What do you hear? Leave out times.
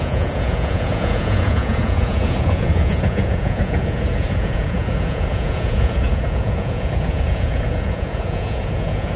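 Freight train cars rolling past with a steady, loud rumble of steel wheels on rail and clicks as the wheels cross rail joints.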